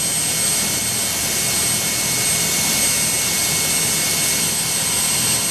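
Cordless drill running at steady speed, boring into a thick PVC pipe with a high, even whine. It winds down at the very end.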